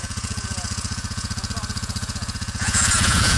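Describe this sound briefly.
Quad bike engine idling with a steady, even low pulsing.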